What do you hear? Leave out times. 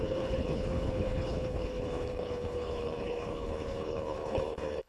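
Jawa 555 moped's 50cc two-stroke single-cylinder engine running steadily while ridden.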